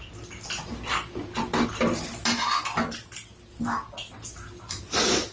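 Eating at a table: spoons and chopsticks clicking and scraping on bowls and a frying pan, with chewing and slurping. The loudest sound is a longer rushing noise about four and a half seconds in.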